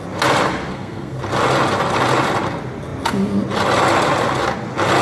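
Willpex WP653 household sewing machine stitching in reverse while its backtack button is held, locking the start of the seam. It runs in short spurts starting about a second in, with a sharp click before the first spurt and another between spurts.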